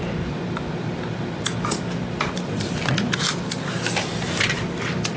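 Plastic protective film being picked loose with a fingernail and peeled off the metal casing of a slim external DVD writer: a run of sharp crackles and clicks starting about one and a half seconds in and lasting a few seconds.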